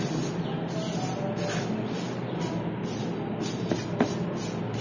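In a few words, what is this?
hand rubbing powder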